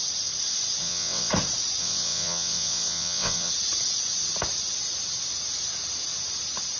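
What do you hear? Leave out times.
Steady, high insect drone of a summer garden. Over it come scattered light knocks and slaps from flexible mats being laid on stone paving and from footsteps in slippers.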